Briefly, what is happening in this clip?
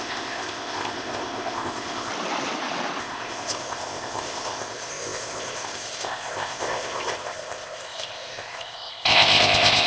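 A steady rush of running water.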